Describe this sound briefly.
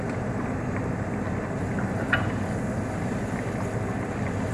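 Steady noise of cooking on a stove, with a few light clinks of utensils.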